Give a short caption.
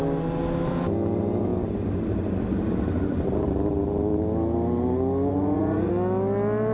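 Kawasaki ZX-6R's inline-four engine heard from the rider's seat, cruising at low revs.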